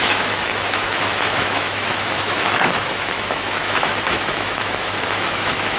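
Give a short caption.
Steady hiss of an old film soundtrack with scattered sharp clicks.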